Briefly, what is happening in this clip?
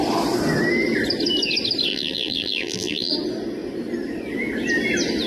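Birds chirping, with rapid high trills repeating in runs, over a steady low background noise.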